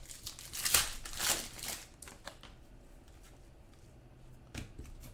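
Trading cards being handled: papery rustling and sliding as cards are picked up and fanned through, loudest between about a half and one and a half seconds in, then faint.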